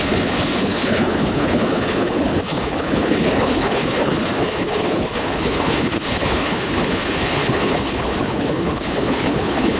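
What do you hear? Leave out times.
Diesel passenger locomotive approaching and passing, its engine rumbling low and growing louder.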